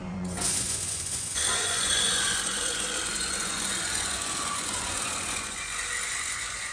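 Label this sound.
welder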